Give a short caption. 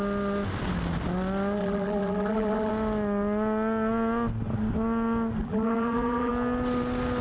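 Mazda RX-8's two-rotor Wankel rotary engine pulling hard under load. Its note dips briefly several times as the throttle lifts between cones.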